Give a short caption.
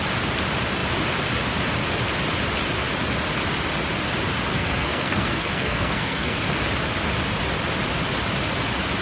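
Steady rain falling on the leaves of a wooded backyard: an even, unbroken hiss with a few faint drips standing out.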